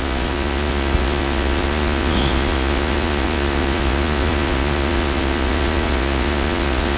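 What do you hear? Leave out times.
Steady electrical mains hum from the microphone and sound system, a buzzing hum that holds unchanged.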